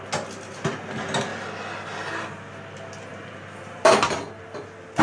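Metal baking tray pulled out along an oven's shelf rails: a few light clicks and scraping, then a loud metallic clank about four seconds in and another near the end.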